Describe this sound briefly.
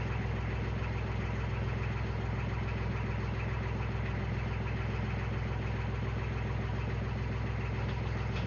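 Engine idling steadily at an even, unchanging speed.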